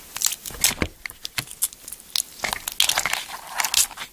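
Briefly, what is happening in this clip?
Raw soy-marinated swimming crab being pulled apart by hand: thin shell and body segments cracking and crunching in irregular snaps, mixed with short wet squelches.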